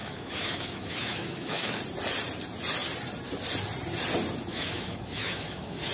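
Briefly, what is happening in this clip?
Broom sweeping a bare dirt yard.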